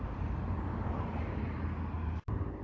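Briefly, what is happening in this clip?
Road traffic.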